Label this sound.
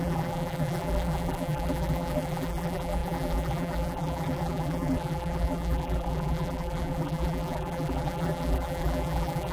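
machine hum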